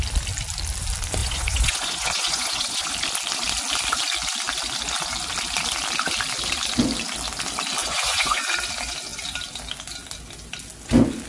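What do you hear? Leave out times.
Unbreaded chicken legs deep-frying in hot oil in a cast iron wok.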